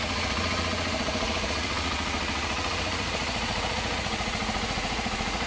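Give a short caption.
Kawasaki Ninja 250 motorcycle engine idling steadily, with an even low pulsing rumble.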